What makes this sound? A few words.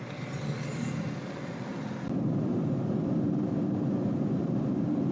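truck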